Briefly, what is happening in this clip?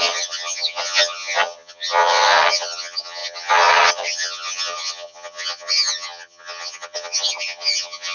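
Metal drywall knife scraping and squeaking across the wall as joint compound is spread.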